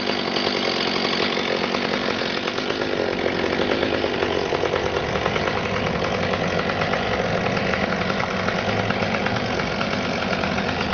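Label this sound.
chainsaw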